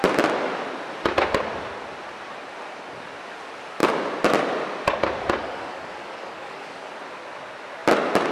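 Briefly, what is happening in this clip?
Fireworks display.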